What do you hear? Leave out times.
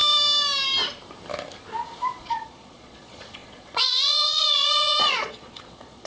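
Kittens meowing.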